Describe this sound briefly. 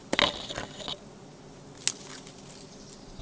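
Giant honey bees (Apis dorsata) buzzing around their exposed comb, a steady low hum, with several sharp clicks and rustles of handling.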